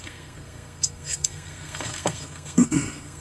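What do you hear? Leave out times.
A few light metallic clicks and clinks of small parts and a screwdriver being handled on a Holley 2280 carburetor body.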